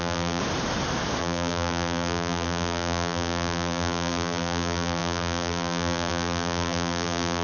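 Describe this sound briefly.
Waterfall and cascading stream water rushing steadily at a constant level.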